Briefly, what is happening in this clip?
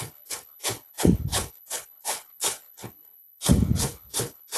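Chef's knife slicing cabbage into thin strips on a wooden cutting board.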